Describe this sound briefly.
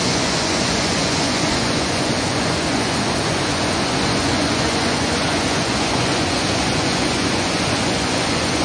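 Steady rushing of a swollen, muddy stream pouring over rock ledges and small cascades, churning into white water.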